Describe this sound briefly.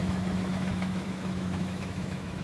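Kubota tracked rice combine harvester's diesel engine running steadily at working speed while it cuts rice, a low even hum that fades gradually as the machine moves off across the field.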